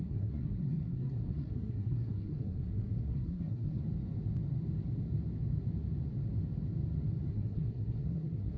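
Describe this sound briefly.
Steady low rumble inside the passenger cabin of a Boeing 747-8 on its landing approach: its four GEnx engines and the rush of air over the wing and extended flaps.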